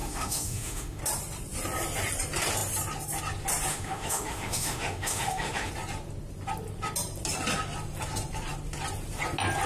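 A spoon stirring a thick gravy in a kadai, scraping and clinking irregularly against the pan.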